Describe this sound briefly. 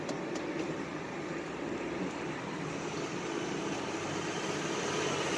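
City street traffic noise.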